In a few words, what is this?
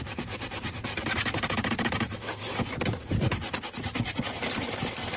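scrubbing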